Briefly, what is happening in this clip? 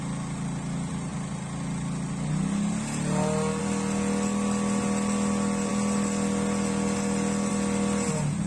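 Motorcycle engine running on part throttle.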